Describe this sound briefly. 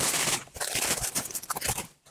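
Irregular bursts of rustling and crunching from plants and dry leaf litter being handled and trodden, broken by short pauses.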